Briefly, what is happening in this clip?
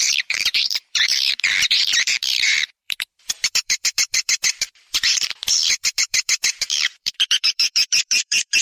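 Swiftlet lure-call recording.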